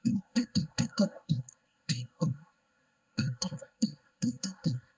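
Marker pen writing on a whiteboard: a string of short, faint taps and scratches as the letters are stroked out, in two runs with a pause of about a second in the middle.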